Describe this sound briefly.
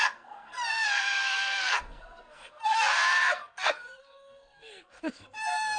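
Two men laughing uncontrollably: several long, high-pitched, shrieking laughs with short breaks between.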